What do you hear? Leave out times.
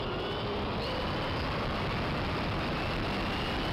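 RC truck driven by a Castle Mamba Monster Max brushless motor, heard from a camera riding on the truck: a loud, steady rush of drivetrain and tyre noise, with a faint high motor whine rising and falling as the throttle changes.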